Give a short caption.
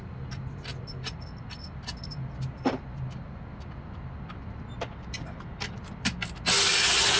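Power ratchet spinning out the 12 mm bolts on an Acura TL's upper intake manifold.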